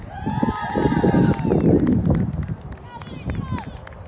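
A person's high voice calling out in a long wordless shout that rises and falls, then a shorter call near the end.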